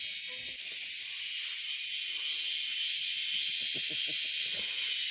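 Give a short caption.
A steady high-pitched hiss, with faint voices and a few soft knocks now and then.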